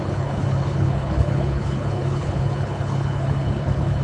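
A steady low mechanical hum that does not change in pitch or level.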